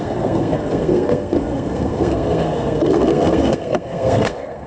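Skateboard wheels rolling over pavement, the rumble growing as the board comes close and passes, with a few sharp clacks near the end.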